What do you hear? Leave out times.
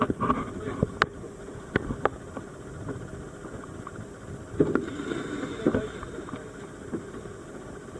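Scuba gear knocking and clattering on the deck of a small dive boat as divers step off the side, with brief voices.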